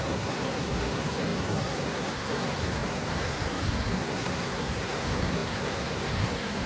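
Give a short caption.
Large waterfall heard close up: a steady, even rush of falling water.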